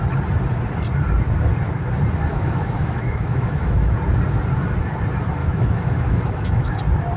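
Cabin noise of a high-speed bullet train cruising at about 280 km/h: a steady low rumble, with a few faint sharp clicks about a second in, near the middle and near the end.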